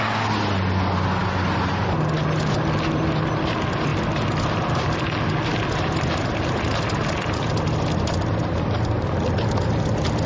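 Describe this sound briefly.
A motor vehicle running steadily, with road noise.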